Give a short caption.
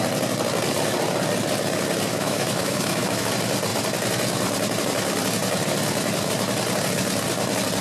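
Rebuilt dragster engine running on its first fire-up, a steady loud idle.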